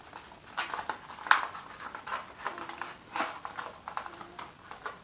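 Small cardboard box handled and opened by hand: scattered taps, scrapes and rustles, the sharpest about one and a half seconds in.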